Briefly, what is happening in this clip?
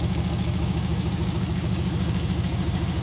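Supercharged 5.7 Hemi V8 in a Ram 1500 idling through freshly installed long-tube headers with no exhaust system behind them: a loud, steady run of even exhaust pulses.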